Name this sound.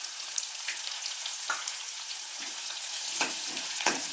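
frying onions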